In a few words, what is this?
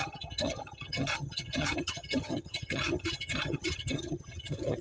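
hand pump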